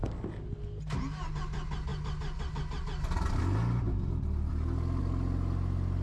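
A car door shuts with a thud about half a second in, then the big-turbo Volvo wagon's engine is cranked by the starter, catches with a rising rev a little after two and a half seconds in, and settles into a steady idle. It is a cold start on ethanol fuel, which starts up pretty good.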